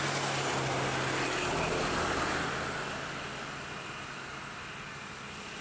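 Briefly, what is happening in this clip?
Combine harvester's diesel engine running and being revved up and down in repeated swells.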